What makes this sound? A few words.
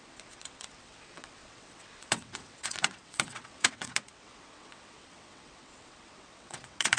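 sponge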